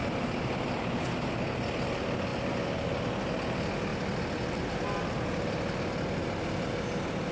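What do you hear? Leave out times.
Steady city street traffic, the even noise of cars and engines passing on a multi-lane avenue.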